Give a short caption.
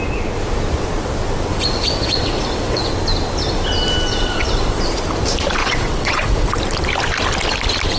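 Riverbank ambience: small birds calling in short whistled notes now and then.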